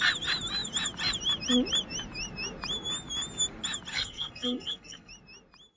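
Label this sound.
chirping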